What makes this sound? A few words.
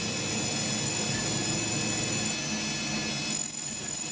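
metal lathe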